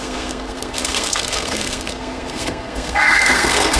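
Clear plastic poly bag around a sports jersey crinkling and rustling as hands handle it, with many small crackles and a louder burst a little under three seconds in.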